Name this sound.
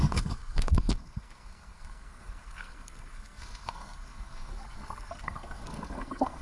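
splashing water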